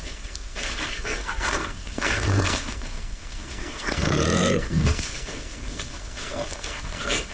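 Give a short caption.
Wolves growling and snarling in short, irregular bursts as two tussle over a kill.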